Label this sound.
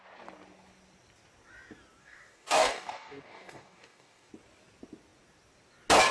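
pistol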